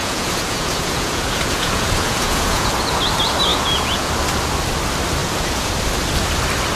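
Steady outdoor nature ambience, an even hiss, with a brief warbling bird call about two and a half seconds in.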